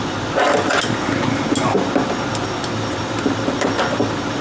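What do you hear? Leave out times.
Irregular clicks, taps and light clatter of a cheap adjustable fuel line disconnect tool being worked by hand against a fuel line's spring-lock quick-connect fitting, with a few louder bursts of clicking. The tool is going in from the back side instead of the front, so the fitting does not release.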